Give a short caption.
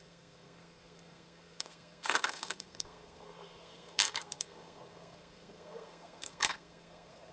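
Drawing tools handled on a desk.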